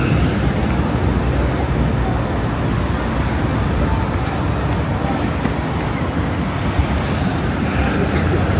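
Steady hum of road traffic, cars passing, with faint voices of passers-by.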